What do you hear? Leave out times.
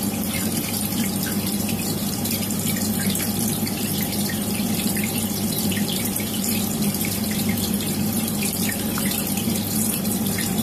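Reef aquarium water circulation: a steady trickle of splashing, dripping water over a low, steady pump hum.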